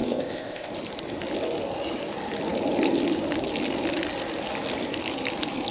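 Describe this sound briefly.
Garden hose spraying a steady stream of water onto a pine bark mulch bed, a continuous splashing.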